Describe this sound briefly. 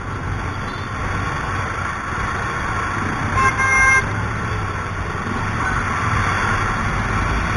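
Steady engine and traffic noise from riding a Yamaha Mio i 125 scooter in slow city traffic.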